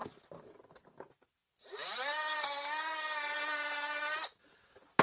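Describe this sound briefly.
Milwaukee M12 cutoff tool cutting the red plastic of a Packout drawer.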